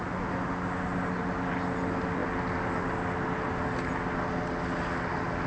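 A steady, low engine-like drone over outdoor background noise.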